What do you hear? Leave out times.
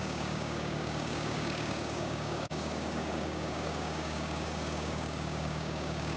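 Light propeller aircraft piston engines running steadily at low power while taxiing, a constant drone.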